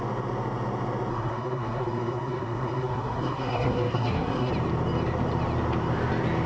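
Light aircraft's engine droning steadily inside the cabin. About halfway through it grows louder, with more low rumble, as power is added.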